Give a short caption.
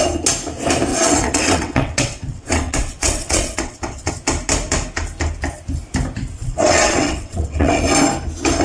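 Repeated soft pats and rubs of hands pressing thalipeeth dough flat on an iron tava, mixed with the tava scraping and rattling on the gas-stove grate as it is turned round.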